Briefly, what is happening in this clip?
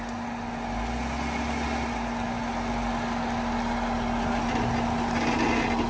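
Jeep Wrangler engine running with a steady hum under light throttle as the Jeep crawls up a rock ledge, growing slightly louder.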